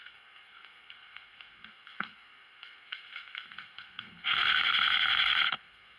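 Airsoft electric rifle firing a full-auto burst of about a second, a rapid even rattle of shots, with a second short burst right at the end.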